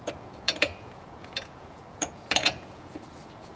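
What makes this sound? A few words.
impact wrench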